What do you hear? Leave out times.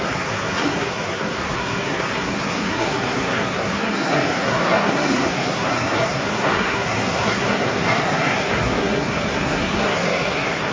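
Airbus A320neo airliner's jet engines running.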